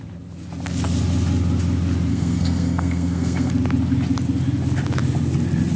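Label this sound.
motor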